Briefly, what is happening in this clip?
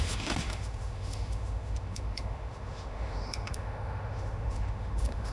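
Handling noises: light clicks, scrapes and rustles as artificial ivy, a small chain and a wire mesh basket are arranged by hand.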